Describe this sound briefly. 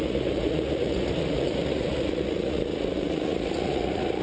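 Onboard sound of a go-kart's engine, its pitch rising as it accelerates and dropping as it lifts for the corners, over and over.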